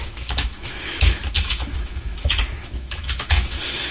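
Typing on a computer keyboard: an uneven run of keystroke clicks, a few louder than the rest.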